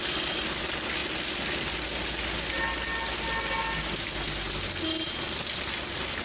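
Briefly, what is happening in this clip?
Mountain stream splashing down over rocks in a small cascade.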